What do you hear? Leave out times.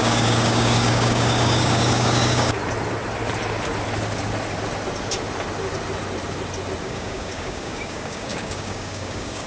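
In-cab sound of a 1968 International Harvester 1100D pickup's 345 cubic-inch V8 pulling steadily at road speed, with tyre and road noise.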